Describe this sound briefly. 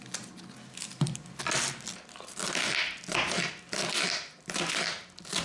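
Kitchen knife cutting an onion on a plastic cutting board: repeated crunching cuts through the layers with the blade knocking on the board, coming in irregular runs of strokes.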